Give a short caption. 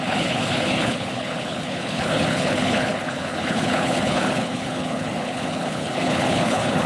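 John Deere S780 combine harvesting wheat.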